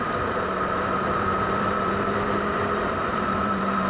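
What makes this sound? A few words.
motorcycle engine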